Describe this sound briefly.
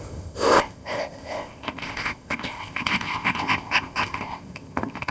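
Large tailor's scissors cutting out a paper collar pattern.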